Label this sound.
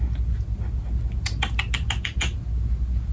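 clicks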